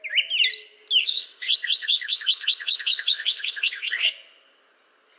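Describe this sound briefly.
Northern cardinal singing: six phrases with short pauses between, each opening with a few quick slurred notes and running into a fast trill of rapidly repeated notes.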